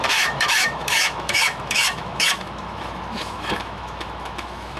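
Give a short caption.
A hand file rasping across the edge of a freshly quenched leaf-spring steel knife blade in a file test for hardness.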